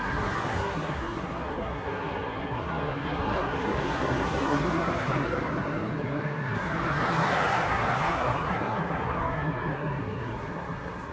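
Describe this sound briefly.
Twin-engine airliner's jet engines idling on the apron after pushback.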